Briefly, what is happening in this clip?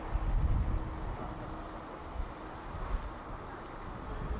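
Steady city street traffic hum.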